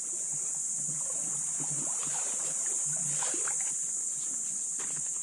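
A steady, high-pitched insect drone, with soft splashes and steps of someone wading through shallow water beneath it.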